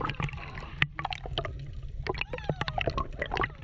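Underwater sound heard through a submerged camera: a steady low rumble of moving water with many sharp clicks and crackles scattered throughout.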